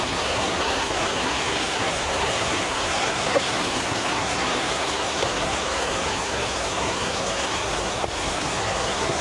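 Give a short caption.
Shallow rocky stream running fast over stones: a steady rush of water.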